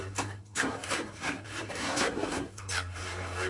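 Irregular scraping and rubbing strokes, about two or three a second, from hand work on the construction scaffolding, over a steady low hum.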